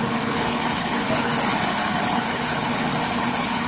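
Hyundai wheeled excavator's diesel engine running steadily under load as the arm and bucket work, a constant drone with a steady low hum.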